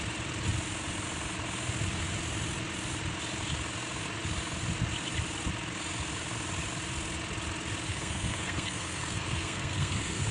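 An air compressor feeding an airbrush runs steadily, a constant motor hum under an even hiss.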